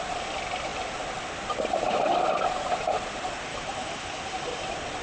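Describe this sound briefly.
Scuba regulator exhaust bubbles heard underwater.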